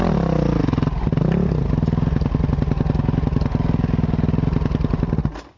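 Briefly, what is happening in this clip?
Enduro motorcycle engine being cranked in two bursts that do not catch.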